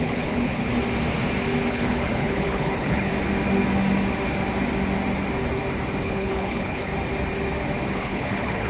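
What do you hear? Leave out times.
Renfe CAF variable-gauge electric multiple unit pulling away, its traction motors and inverters humming with a few steady tones that come and go as the cars roll past.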